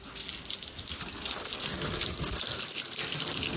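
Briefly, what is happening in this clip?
Garden hose spraying water by hand onto a car's painted body, the water splashing and spattering off the panels onto the driveway.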